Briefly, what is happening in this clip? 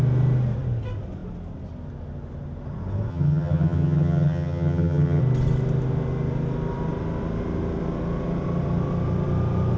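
City bus engine heard from the back seats inside the bus, running loud and steady.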